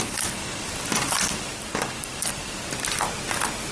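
Borax slime being pressed and poked with fingertips against a table, making a series of irregular short squelching clicks and pops, the sharpest about half a second in.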